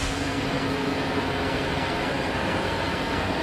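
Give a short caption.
The 3.6-litre Pentastar V6 of a 2013 Jeep Grand Cherokee idling steadily with a newly fitted serpentine belt running over its pulleys, smooth and quiet, with no belt noise.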